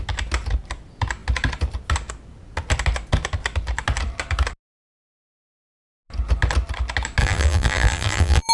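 Computer keyboard keys clicking in quick runs of typing, stopping for about a second and a half midway. Near the end a loud bell-like ding rings out and fades.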